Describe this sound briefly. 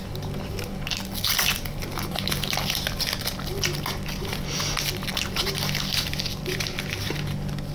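Close-up chewing and biting of a person eating chocolate candies.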